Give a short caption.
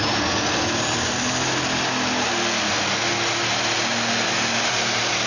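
Allis-Chalmers D21 super stock pulling tractor, a modified multi-turbocharged diesel, running at full throttle down the track under the weight of the sled.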